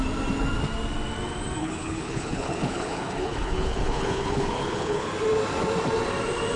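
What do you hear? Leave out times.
Two coupled SL X60B (Alstom Coradia Nordic) electric commuter trains pulling away, their traction motors' whine rising steadily in pitch as they gather speed, with wheels clicking over the rails.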